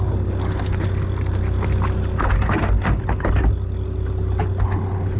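Fishing boat's engine idling with a steady low hum, and a cluster of loud knocks and thumps on the boat from about two to three and a half seconds in.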